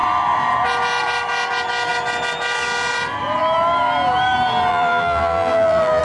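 Several fire-truck sirens wailing over one another, their pitches sliding up and down, with a long air-horn blast lasting about two and a half seconds from about a second in. In the second half one siren's pitch falls slowly.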